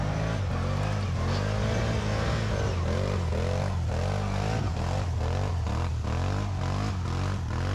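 Quad bike (ATV) engine revving hard under load, its pitch swinging up and down over and over as the rider works the throttle climbing a steep, muddy slope. It cuts off suddenly at the end.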